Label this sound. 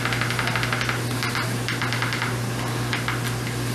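remote control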